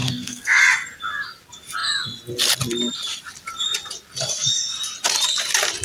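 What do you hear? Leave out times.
Crows cawing several times in short harsh calls, with scattered clicks and rustles.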